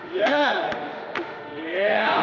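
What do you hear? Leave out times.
Skateboards clacking and knocking on a concrete floor during freestyle tricks: sharp wood-and-wheel knocks as the boards are rolled onto their edges into a rail stand and stepped back down onto their wheels. Voices are heard in between.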